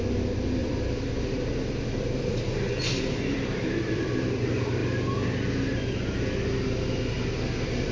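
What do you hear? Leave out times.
Dark ride car running along its track: a steady low mechanical hum.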